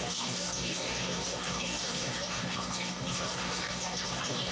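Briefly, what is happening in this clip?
Aquarium air bubbles rising and breaking at the water surface, a continuous fine bubbling with many small pops and drips, over a steady low hum.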